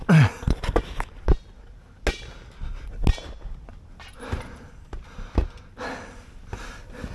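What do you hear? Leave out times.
Irregular sharp slaps of hands hitting a large inflatable ball as it is batted back and forth, with softer thuds on the trampoline mat between them.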